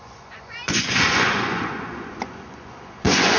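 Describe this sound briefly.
Consumer fireworks going off.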